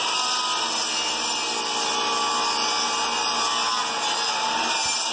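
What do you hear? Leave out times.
Electric miter saw running and cutting through a piece of wood.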